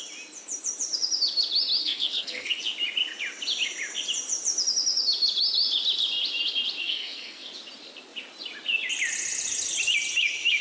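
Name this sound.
birds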